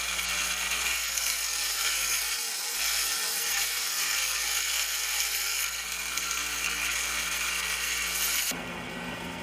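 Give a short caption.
Bench grinder running with a knotted wire wheel.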